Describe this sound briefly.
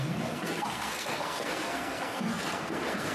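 Water sloshing and splashing against a small rowed boat as it moves through a cave tunnel.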